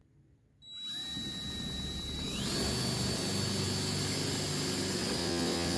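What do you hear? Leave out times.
DeWalt 20V cordless drill boring a long drill bit through pressure-treated lumber.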